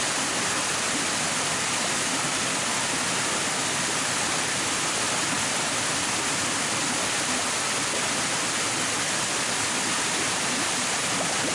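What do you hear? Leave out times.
Steady, unbroken rushing of flowing water.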